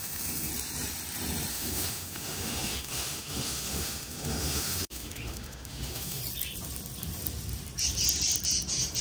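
Farm birds moving about, with rustling and wing flapping. About eight seconds in, a high, fast-pulsing chirping starts and becomes the loudest sound.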